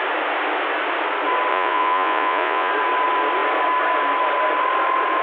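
Stryker CB radio's speaker hissing with static from an incoming carrier that has no voice on it. A steady whistling tone joins the static about one and a half seconds in.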